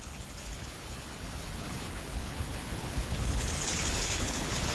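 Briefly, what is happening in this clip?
Wind gusting through autumn trees, with dry leaves rustling and blowing.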